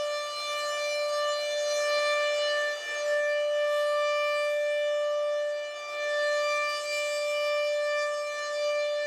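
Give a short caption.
Super Sirex outdoor warning siren sounding a steady, unwavering tone with strong overtones.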